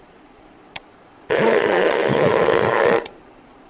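A single click about a second in, then a loud burst of static-like hiss, with a faint voice under it, that switches on abruptly and cuts off sharply after under two seconds, like a call participant's microphone opening on a noisy line.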